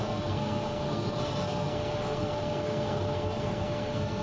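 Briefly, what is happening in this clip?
EMD GF6C electric locomotive running, heard from inside the cab: a steady rumble of wheels on rail with a constant electrical whine above it.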